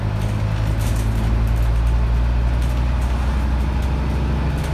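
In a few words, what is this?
bus engine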